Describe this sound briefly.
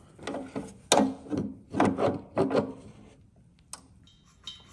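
A brass propane hose fitting being handled and threaded by hand into the gas inlet of a RIDGID forced-air propane heater. First comes a cluster of sharp metallic clicks and knocks.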